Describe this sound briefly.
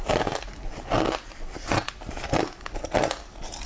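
Close-up crunching and chewing of ice coated in green powder.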